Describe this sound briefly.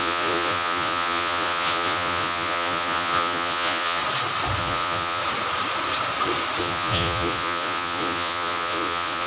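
Thick mung dal with fish head bubbling at a boil in a metal pan on a gas stove, a steady hiss, as a ladle stirs it.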